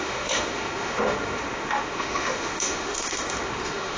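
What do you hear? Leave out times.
Steel utensils clinking and knocking against a steel kadai as raw chicken pieces are put into it: scattered light clinks over a faint steady hiss.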